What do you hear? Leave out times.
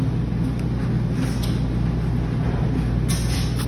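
Steady low hum of room machinery, with a few short scratches of a graphite pencil sketching on paper.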